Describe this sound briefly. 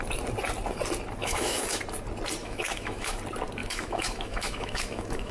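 Close-miked wet chewing, biting and lip-smacking as a man eats sticky, gelatinous braised beef hoof dipped in chili oil, with many irregular quick mouth clicks and squelches.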